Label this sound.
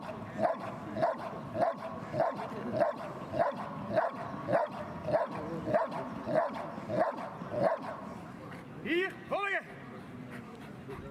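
dog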